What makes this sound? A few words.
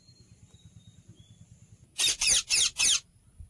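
parrot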